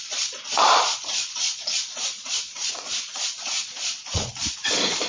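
Barber's hands working a customer's head and hair in a quick, even head-massage rhythm, about five strokes a second, with one much louder hit just under a second in.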